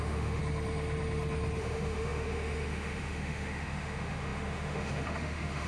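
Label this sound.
engine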